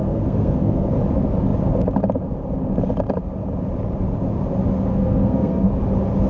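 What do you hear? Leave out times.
Motorcycle engine running while riding, its pitch rising and falling as the speed changes, with wind rumbling on the microphone.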